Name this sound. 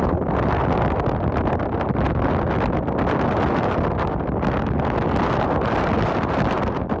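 wind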